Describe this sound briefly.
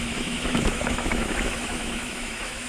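Mountain bike being ridden over a rocky dirt trail: wind buffeting the microphone, tyres crunching over dirt and rocks and the bike rattling, with a steady low hum.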